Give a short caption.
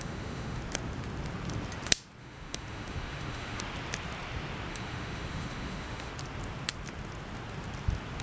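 Wood campfire burning: a steady hiss with frequent sharp pops and crackles from the burning logs.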